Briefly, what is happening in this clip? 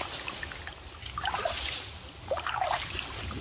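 Repeated swishes of a person pushing a way through waterside vegetation and shallow water.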